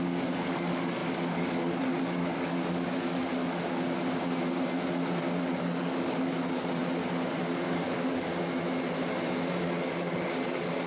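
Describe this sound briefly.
Airbus A400M Atlas taxiing, its four TP400-D6 turboprop engines and eight-bladed propellers running steadily at taxi power: a loud, even propeller drone with a hum of several pitches over turbine hiss and a faint high whine.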